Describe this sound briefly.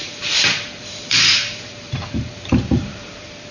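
Occasional clicks and knocks of a slotted spatula against a non-stick frying pan.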